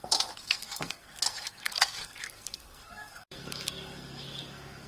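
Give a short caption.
Water splashing and dripping in irregular little splashes as blocks of tofu are rinsed by hand in a metal bowl of water.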